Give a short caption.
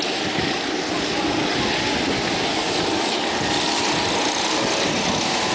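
Engines of several leisure racing karts running as they race round the track.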